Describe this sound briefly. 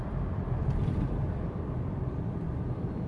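Steady low rumble inside the cabin of a Mitsubishi Pajero Sport Dakar cruising at about 80 km/h: tyre and road noise with its diesel engine turning about 1,500 rpm in seventh gear.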